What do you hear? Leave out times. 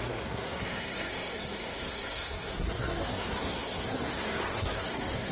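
Sea waves washing in, with wind rushing on the microphone.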